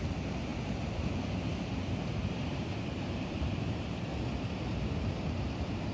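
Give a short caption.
Franklin Falls waterfall pouring, a loud, steady rush of falling water.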